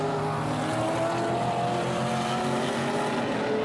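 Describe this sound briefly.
Several vintage modified race cars' engines running hard at racing speed, their pitch rising and falling over and over as the cars accelerate and lift, with more than one engine heard at once.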